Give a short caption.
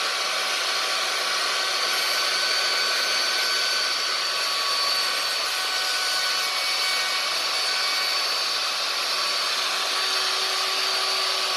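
Electric router mounted upside down as a table router, running at full speed with a high whine while a plywood pulley disc is pressed by hand against its bearing-guided cove bit.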